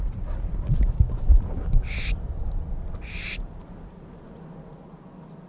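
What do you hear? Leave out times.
Open-field ambience with scattered faint ticks.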